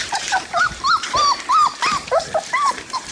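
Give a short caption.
Weimaraner puppies about four weeks old whimpering and squeaking as they eat gruel from a pan.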